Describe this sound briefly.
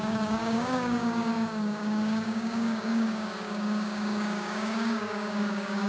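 DJI Mavic 2 quadcopter's propellers and motors buzzing loudly, heard close up from a camera mounted on top of the drone.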